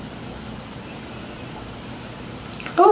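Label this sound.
makeup brush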